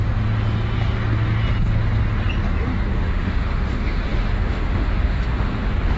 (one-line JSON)
{"title": "宜蘭河濱公園, 宜蘭市 - in the Park", "date": "2014-07-07 17:27:00", "description": "Play basketball, Traffic Sound, Very hot weather", "latitude": "24.76", "longitude": "121.76", "altitude": "8", "timezone": "Asia/Taipei"}